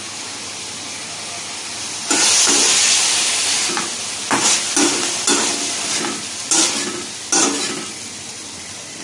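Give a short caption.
Mushrooms frying in a steel wok, sizzling, while a metal spatula scrapes and knocks against the pan as they are scooped out.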